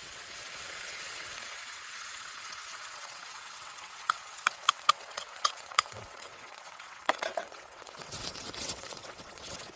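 Beaten egg hitting a hot non-stick pan on a portable gas camping stove and sizzling steadily as an omelette starts to fry. A quick run of sharp clicks comes about halfway through, with one or two more a couple of seconds later.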